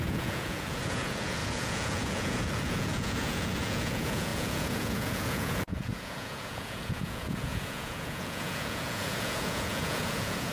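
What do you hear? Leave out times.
Shore-break surf crashing and washing through whitewater, a steady rushing noise, with wind buffeting the microphone.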